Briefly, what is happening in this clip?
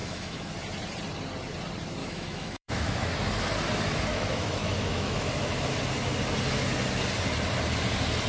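Disinfectant-spraying tank truck's engine and pump running while a pressure hose sprays with a steady hiss.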